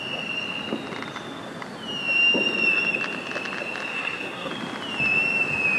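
Whistling firework rockets climbing, three long steady whistles one after another, each sinking slightly in pitch. Faint distant thuds and crackles from other fireworks sound underneath.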